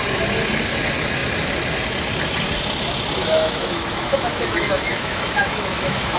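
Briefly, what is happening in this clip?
Street ambience: steady traffic noise from passing cars, with scattered voices of people nearby.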